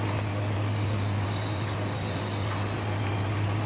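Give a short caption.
A steady low electrical hum with a hiss of background noise, like a motor or appliance running.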